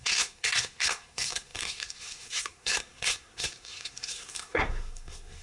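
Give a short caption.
A deck of oracle cards being shuffled by hand: quick runs of card clicks and flicks.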